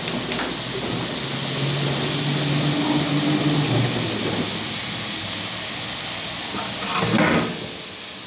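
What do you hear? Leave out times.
Broccoli and vegetables sizzling gently in a frying pan, a steady hiss.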